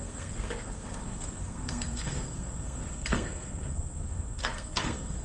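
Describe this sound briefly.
Full-suspension mountain bike clunking and knocking a handful of times as it is pivoted on its front wheel.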